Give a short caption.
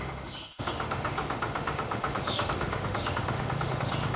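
Steady engine-like running with a fast chugging rhythm, the drive sound of a homemade toy tractor pulling a trolley.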